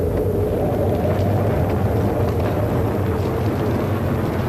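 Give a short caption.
Steady low rumbling noise with a hiss over it, unchanging throughout.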